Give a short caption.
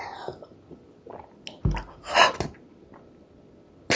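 A person sipping from a small glass and swallowing.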